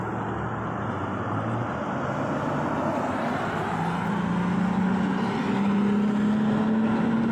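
Engine hum with a low tone that climbs steadily in pitch and grows louder through the second half.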